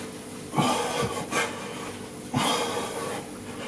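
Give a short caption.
A man breathing hard from workout exertion.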